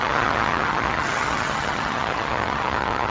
Stockholm, Sverige - Essingeleden
Heavy traffic. People biking and walking. Close to a T-intersection and under an elevated highway, part of European route E4 and E20. Zoom H5
Stockholms län, Svealand, Sverige, 19 August 2020